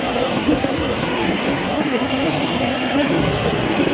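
Steady rushing noise of gas burners in a glassblowing hot shop, such as a glory hole or hand torch.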